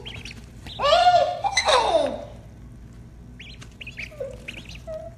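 Ducklings peeping in short, high chirps. About a second in, a louder drawn-out wordless cry rises and then slides down in pitch for about a second.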